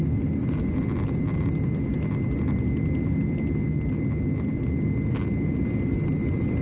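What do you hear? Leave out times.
Jet airliner's engines spooling up to takeoff thrust, heard from inside the cabin.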